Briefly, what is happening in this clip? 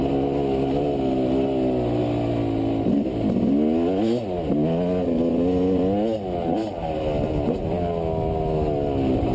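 Small engine of an off-road vehicle running hard and revving up and down over and over on a dirt track.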